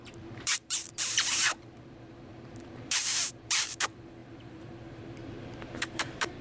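Conures shifting in a fabric cat tube: several short bursts of hissing, rustling noise, then a few light clicks about six seconds in.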